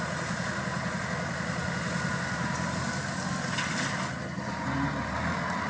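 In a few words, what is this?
tractor engine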